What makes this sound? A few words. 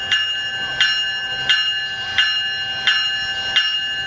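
railroad bell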